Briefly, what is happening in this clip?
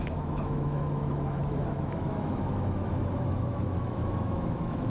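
Mercedes-Benz O405 city bus's straight-six diesel engine running steadily under way, heard from inside the passenger cabin.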